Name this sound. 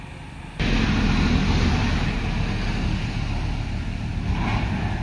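dog, vehicle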